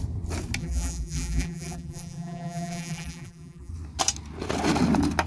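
Steady low hum of a car engine as the car pulls away, its pitch edging up briefly. Over it come scattered scrapes and clicks of hands working on a woven tray on gravel, and a louder rustling scrape about four and a half seconds in.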